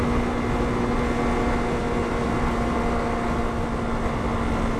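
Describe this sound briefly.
Yamaha Fazer 250's single-cylinder four-stroke engine running under way, with wind noise over the microphone.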